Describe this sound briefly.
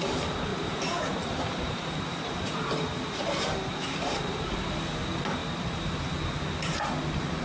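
A metal spoon stirring caramelizing bananas in a metal pot on a gas burner.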